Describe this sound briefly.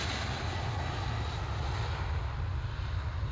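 Boeing 747-400's four turbofan engines spooling up for takeoff: a steady whine over a deep rumble.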